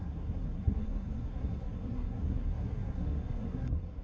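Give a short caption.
Cockpit noise of a Boeing 737-800 taxiing: a steady low rumble from the CFM56 engines at idle and the airframe rolling, with a faint steady hum.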